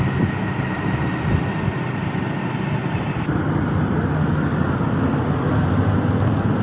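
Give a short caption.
Road traffic heard from a moving vehicle.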